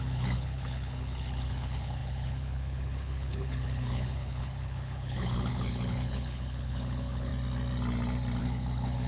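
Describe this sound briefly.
Diesel engines of a small Komatsu crawler bulldozer and a dump truck working under load.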